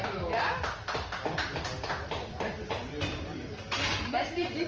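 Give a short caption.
Onlookers clapping and cheering after a back squat attempt, with scattered voices calling out over the claps.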